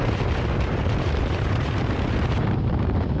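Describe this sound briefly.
Heavy wind buffeting on a helmet-mounted camera microphone while riding a Yamaha Tracer 900 GT at road speed, with the motorcycle's engine running underneath.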